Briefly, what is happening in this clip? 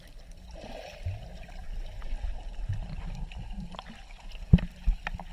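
Muffled water sounds heard from a camera held underwater: a low rumble with sloshing and gurgling water, and a few sharp knocks.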